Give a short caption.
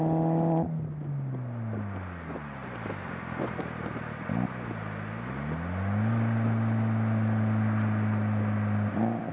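Exhaust note of a 2002 VW GTI's 1.8-litre turbocharged four-cylinder through a 3-inch turboback exhaust with a high-flow cat, under way.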